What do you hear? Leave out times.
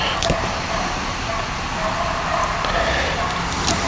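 A small pocket knife working at a plastic-wrapped cardboard box.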